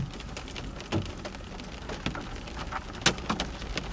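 Rain striking a car's windshield and roof, heard from inside the cabin: scattered, irregular drop ticks over a steady low patter.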